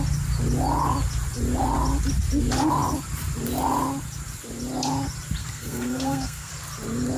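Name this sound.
coucal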